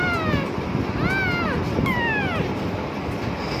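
A week-old kitten mewing three times in the first few seconds: thin, high cries that each rise and fall in pitch.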